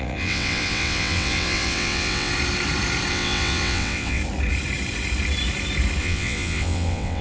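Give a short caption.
Electric motors of a Huina 1594 RC excavator whining as the boom and arm move up and down.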